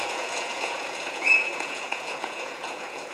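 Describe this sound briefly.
Low, steady background noise of a large hall during a pause in the talk, fading slightly.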